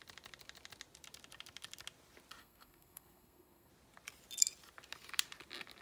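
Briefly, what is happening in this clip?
Typing on a Moonlander mechanical keyboard with Gateron Pro White switches and low-profile keycaps: irregular flurries of quick key clicks with short pauses between.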